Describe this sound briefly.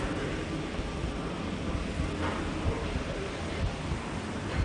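A rail vehicle running on its track: a steady, loud rumble with rail clatter.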